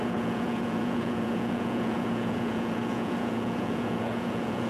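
Steady fan hum with a constant low tone, unchanging throughout.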